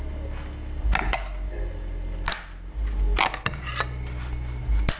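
A knife blade working at a freshly 3D-printed part on a heated print bed, giving about six sharp, irregular clicks and snaps, over a low steady hum.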